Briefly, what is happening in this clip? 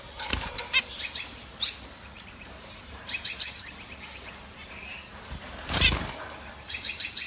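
Caged zebra finches chirping in quick runs of short, high, nasal notes. Several louder dull bumps come in among them.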